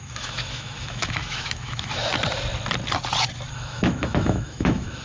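A cardboard box being opened and a new 40 µF run capacitor taken out and set down on the metal top of a heat pump: paper rustling and a series of light clicks and knocks, the sharpest near the end.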